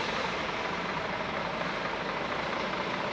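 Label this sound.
truck engine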